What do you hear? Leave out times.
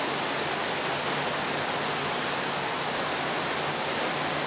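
Fixed nozzles spraying water onto a bare car body in a paint-shop pretreatment wash booth: a steady rushing hiss of spray and run-off, with a steady low machine hum beneath.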